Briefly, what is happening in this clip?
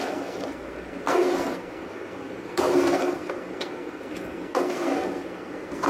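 Metal spatula stirring gram flour into thick sugar syrup in a metal pan.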